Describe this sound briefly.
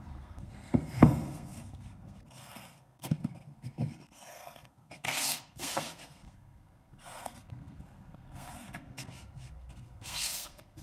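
Hand work on wooden pieces.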